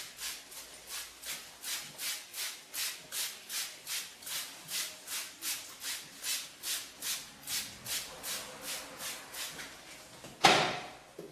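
Hands scrubbing shampoo into long hair during an upright shampoo: a steady rhythm of rubbing strokes, about two to three a second. Near the end a single sudden loud burst of noise fades out over about a second.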